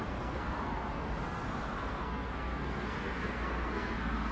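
Steady street traffic rumble from passing road vehicles, with a strong deep low end and no single event standing out.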